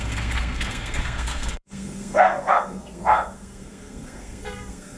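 A shop's steady background din, then a dog barks three times in quick succession, loud and sharp, about two seconds in.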